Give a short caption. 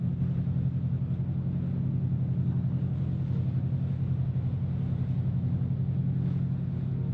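A motorboat's engine running steadily underway, a loud unbroken low drone with an even hum, over a fainter rushing hiss.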